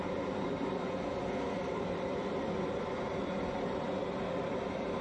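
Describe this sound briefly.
Propane jet burner under a large crawfish boil pot running loud and steady at full heat while the seasoned water comes up toward a rolling boil.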